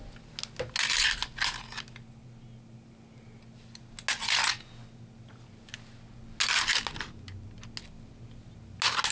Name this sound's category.
Sound effects > Objects / House appliances